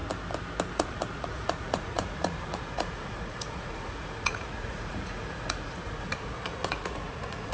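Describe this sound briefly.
A fork clinking against a glass bowl while stirring thick batter.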